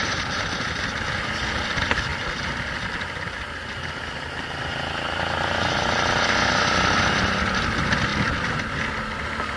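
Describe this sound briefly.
Suzuki V-Strom 650's V-twin engine and wind rush heard from on board the moving motorcycle.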